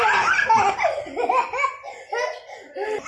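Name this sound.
laughter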